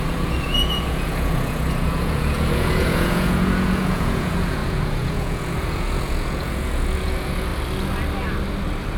花蓮市國富里, Taiwan - Corner the market
sitting in the Corner of the market, Traffic Sound
Binaural recordings
Zoom H4n+ Soundman OKM II